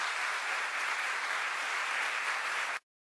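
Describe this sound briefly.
The orchestra's final chord rings away in the hall.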